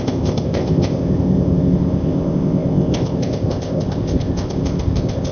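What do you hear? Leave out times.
Curved dog-grooming shears snipping the fur on a Maltipoo's face.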